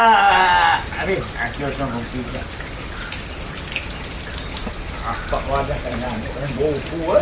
泰雅商號, 大同鄉崙埤村 - Rainy Day
In a small shop doorway, Rainy Day, Thunderstorm, Small village, Traffic Sound, At the roadside
Sony PCM D50+ Soundman OKM II